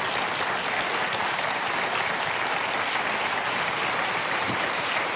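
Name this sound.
audience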